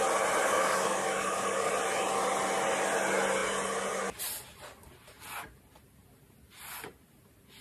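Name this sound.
hair dryer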